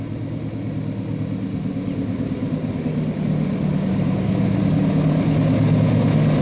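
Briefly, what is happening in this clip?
A diesel locomotive hauling a passenger train approaches, its engine growing steadily louder.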